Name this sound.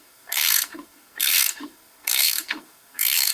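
ratchet wrench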